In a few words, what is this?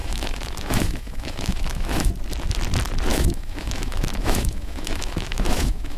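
sponge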